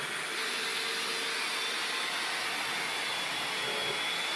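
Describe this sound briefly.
A steady, loud motor noise with a high whine, and over it a cordless drill's motor speeding up and stopping in short runs as it countersinks holes in a black metal plate.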